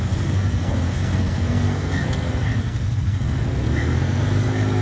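ATV engines: a steady low idle hum from a nearby stopped quad, while a second ATV revs through a muddy water hole, its engine pitch rising near the end.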